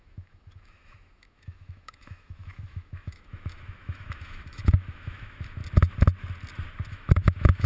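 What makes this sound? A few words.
skiing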